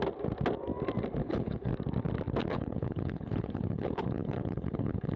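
Cyclocross bike and its mounted camera rattling and knocking as they jolt over rough grass: a dense, irregular clatter over a steady low wind rumble on the microphone.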